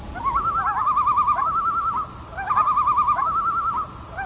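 Common loon tremolo calls: a rapid, wavering laugh, repeated in three bouts about a second or more long, each opened by a few short rising notes, the last bout starting near the end.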